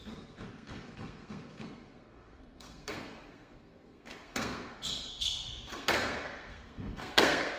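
Squash rally: a hard rubber squash ball is struck by racquets and smacks off the court walls in a string of sharp cracks, closer together and louder in the second half, the loudest just before the end. Short high squeaks from court shoes on the wooden floor come in between.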